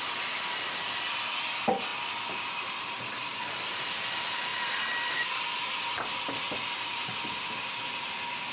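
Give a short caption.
Sawmill band saw running and cutting through logs fed by hand: a steady hiss with a thin, even whine.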